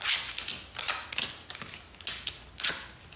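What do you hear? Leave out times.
A deck of fortune-telling cards being shuffled by hand: about a dozen short, papery strokes at an uneven pace.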